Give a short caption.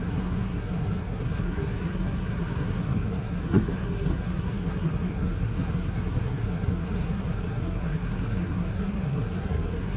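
Small single-cylinder four-stroke pit bike engines running on a dirt track, a steady engine drone with a few sharp clicks.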